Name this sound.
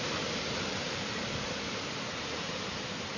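rainstorm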